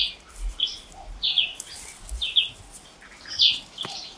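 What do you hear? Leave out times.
A bird chirping over and over.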